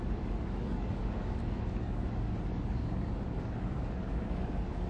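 Steady low rumbling ambience on the open upper deck of a docked cruise ship: wind on the microphone mixed with a low ship hum, without breaks.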